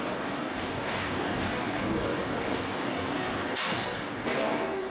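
Machinery running loudly and steadily, a dense mechanical noise with a few faint held tones and a brief change in the sound about four seconds in.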